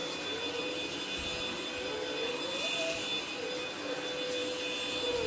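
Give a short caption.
Cordless stick vacuum cleaner running on carpet: a steady motor whine, its pitch dipping and rising briefly now and then.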